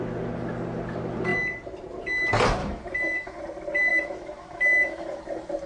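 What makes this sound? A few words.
microwave oven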